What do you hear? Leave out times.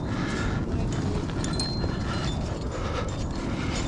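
Climbing hardware jingling and clinking: carabiners and protection gear on a trad climber's harness knock together in short, irregular clicks as the climber moves up a crack.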